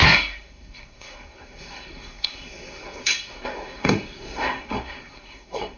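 A metal cooling brick set down with one sharp, loud knock onto a wooden board, pressing on freshly applied hot knot filler to cool it, followed later by a few softer knocks and taps of objects handled on the wooden workbench.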